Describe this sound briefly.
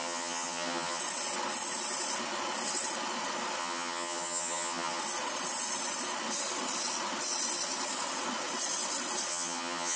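Wood lathe running while a turning tool scrapes grooves into a spinning wooden ball: a steady motor hum under a hissing cut whose high end comes and goes as the tool meets the wood.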